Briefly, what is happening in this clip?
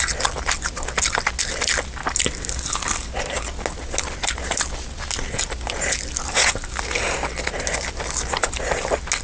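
Close-miked chewing and mouth sounds of a person eating spicy instant noodles and fried chicken.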